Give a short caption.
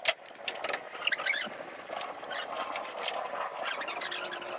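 Hands-on framing work on a 4x4 lumber frame: irregular short clicks and knocks as a cross support board is fitted and fastened.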